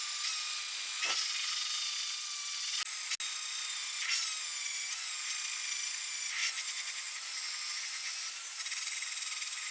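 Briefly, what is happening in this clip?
Electric angle grinder with an abrasive disc running against the edge of an aluminum radiator tank: a steady high whine over a hiss of abrasion, the whine's pitch wavering a little as the disc bears on the metal.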